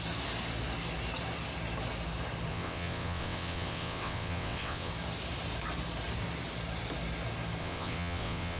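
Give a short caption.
Sinantulan, santol simmered in coconut milk, sizzling steadily in the pan as the coconut milk cooks down and its oil separates out.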